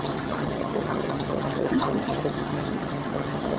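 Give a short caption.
LED ultrasonic mist maker (fogger) running in water: a steady low hum, with scattered drips and plinks of water.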